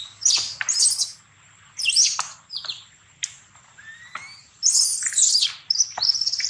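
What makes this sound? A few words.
monkey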